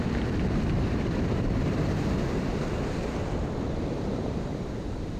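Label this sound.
ocean surf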